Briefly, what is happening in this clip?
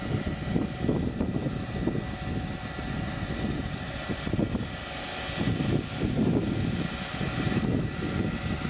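An engine running steadily at an even pitch, with wind buffeting the microphone in gusts.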